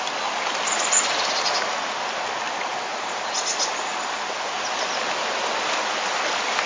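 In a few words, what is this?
bird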